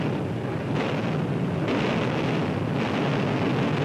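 Building implosion: demolition charges fire with a sudden loud blast, followed by a sustained rumbling roar as the multi-storey hotel tower collapses, with a few sharp cracks about one, two and three seconds in.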